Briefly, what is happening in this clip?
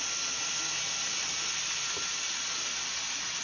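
Lego Technic 8109 Flatbed Truck's small electric motor whirring through its plastic gear train, working the tilting flatbed.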